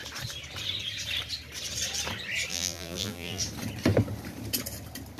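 Light pattering and scratching with high chirps of small caged birds, and a couple of louder knocks in the second half.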